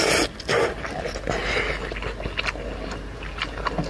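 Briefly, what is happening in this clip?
Close, wet chewing and slurping.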